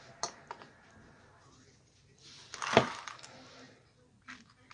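Small plastic Lego bricks clicking as they are handled and pressed together, a few short sharp clicks, with a louder, longer plastic clatter ending in a sharp snap about three seconds in.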